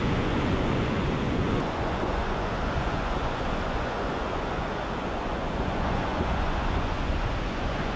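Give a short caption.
Wind rushing over the microphone with a rumbling low buffeting, over the steady wash of surf breaking on the beach.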